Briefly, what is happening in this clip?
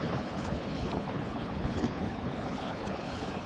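MAN tipper truck's diesel engine running with a steady rumble and rattling.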